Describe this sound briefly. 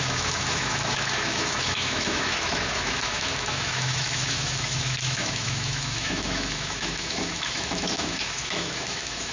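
A vermicelli-coated potato nest deep-frying in hot oil in a steel kadhai, freshly lowered in: a steady sizzle that slowly dies down, with a few light clicks.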